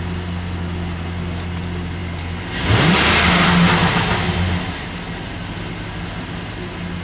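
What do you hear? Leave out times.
2007 Chevrolet Silverado's 5.3-litre L59 Vortec V8 idling steadily, heard from inside the cab.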